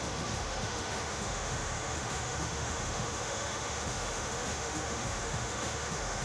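Steady drone of a motor boat's engine running under way, with water rushing and splashing along the hull.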